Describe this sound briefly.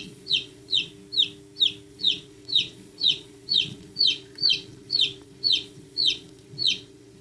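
Newly hatched chick peeping.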